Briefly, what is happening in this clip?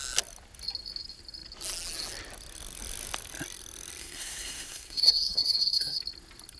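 Crickets chirring steadily in the background, with short clicks and clatters as fishing rods and reels are handled while two hooked fish are being played.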